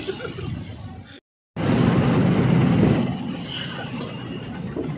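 Rumble and rattle of a moving jeepney heard from inside the cabin, with a brief total dropout of sound about one and a half seconds in.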